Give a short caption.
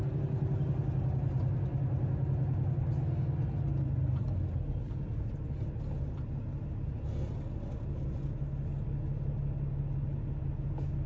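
Semi truck's diesel engine running as the truck creeps along at low speed, heard from inside the cab.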